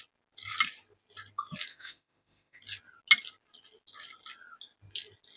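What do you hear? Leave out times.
A person chewing food close to the microphone: irregular short chewing sounds.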